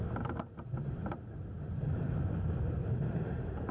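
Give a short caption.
CSX double-stack intermodal freight passing close by behind two GE ES44AC diesel locomotives.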